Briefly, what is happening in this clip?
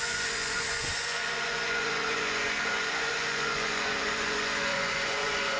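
Angle grinder cutting a stone slab: a steady high motor whine with the hiss of the blade in the stone, its pitch wavering and dipping as the blade is pushed through the cut.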